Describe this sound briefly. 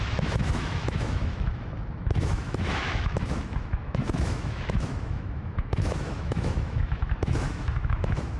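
Fireworks display: a rapid, nearly unbroken run of aerial shell launches and bursts banging one after another.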